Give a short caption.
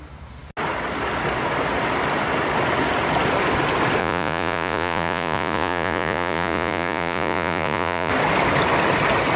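Shallow mountain stream running over rocks.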